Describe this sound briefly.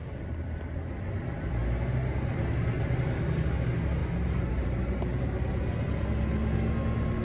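A 1990s Sydney bus under way, heard from inside the passenger cabin.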